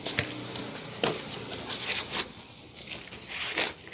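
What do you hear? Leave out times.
Hands digging and scooping loose potting soil in a basin: irregular crackling, scratching and rustling.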